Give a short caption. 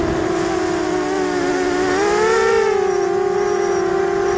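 Brushless motors and propellers of a 250-size quadcopter whining steadily as it flies, heard through its onboard camera, with wind rumble underneath.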